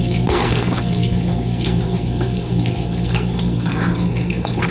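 Water trickling and dripping over a steady low hum, with one sharp knock about half a second in.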